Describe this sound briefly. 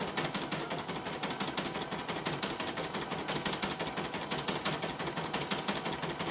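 CNY E900 portable computerized embroidery machine stitching a design: a fast, even clatter of needle strokes that keeps a steady pace.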